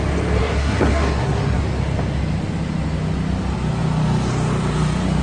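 A motor vehicle engine running, a steady low rumble that grows a little stronger in the second half, with a single sharp click about half a second in.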